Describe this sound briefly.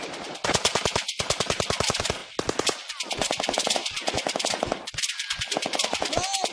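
Automatic rifle fire.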